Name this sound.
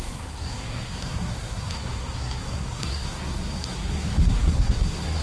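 cricket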